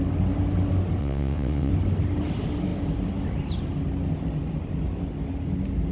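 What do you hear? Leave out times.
Steady low mechanical drone of an engine or machine running, with a wavering hum. A few faint short chirps come through higher up.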